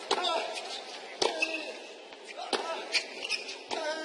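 Tennis rally on a hard court: the ball is struck with rackets four times, about every 1.2 seconds, each hit followed by a short grunt from the player.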